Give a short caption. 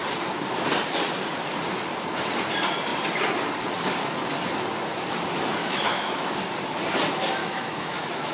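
Stick ice cream production machine running.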